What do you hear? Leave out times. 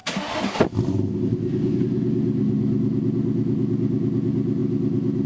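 1999 Ford Mustang GT's 4.6-litre two-valve V8 starting, breathing through a Borla Stinger S-type cat-back with a catted X-pipe.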